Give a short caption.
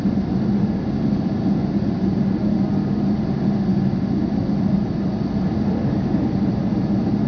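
Steady cabin drone of a jet airliner in flight, heard inside the cabin beside the wing: engine noise and rushing air, even and unchanging throughout, as the aircraft descends through cloud.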